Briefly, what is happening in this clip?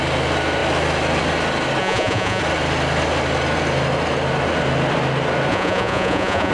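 Tennant M20 ride-on scrubber-sweeper running steadily as it scrubs a wet floor: a low engine hum under a wide, even hiss.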